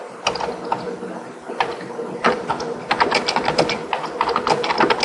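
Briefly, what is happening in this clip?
Typing on a computer keyboard.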